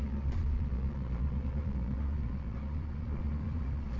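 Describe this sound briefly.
Alexander Dennis Enviro400 MMC double-decker bus heard from inside while under way: its engine and Voith automatic gearbox run with a steady low drone, a faint steady whine and road rumble.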